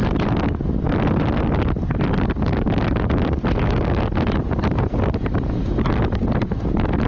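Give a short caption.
Heavy wind buffeting on the microphone of a camera riding on a road bike going downhill. Frequent irregular knocks and rattles come through it as the bike jolts over potholed asphalt.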